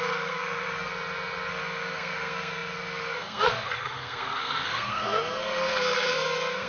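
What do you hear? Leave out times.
Brushless motors and propellers of a 5-inch FPV quadcopter whining steadily.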